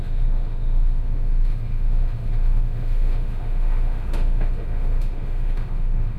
旗津輪渡站, Kaohsiung City - Down from the ferry boat
Down from the ferry boat, Very hot weather, Traffic Sound